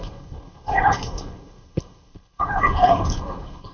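A cat meowing twice, faintly: once about a second in and again at about three seconds.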